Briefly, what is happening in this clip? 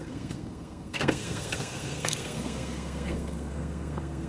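Keys jangling and clicks as the driver gets into a pickup truck.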